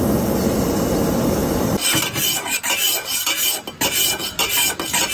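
Steady rushing of a portable gas stove burning under an aluminium kettle, which about one and a half seconds in gives way to a spoon stirring coffee in a stainless steel mug: quick, irregular scraping and clinking of the spoon against the mug's metal wall.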